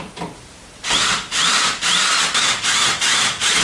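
Cordless drill driving screws through a plywood boom into a wooden gear hub, in a quick run of about eight short bursts starting about a second in.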